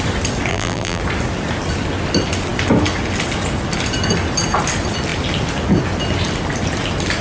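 Many cats eating together from shallow metal bowls: a steady din of chewing and lapping, with the bowls clinking and ringing briefly now and then.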